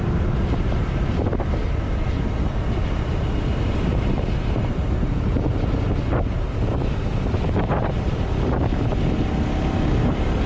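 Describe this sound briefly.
Wind rushing over a GoPro's microphone at road speed, over the steady running of a motorcycle engine. Faint pitched hums come and go in the noise.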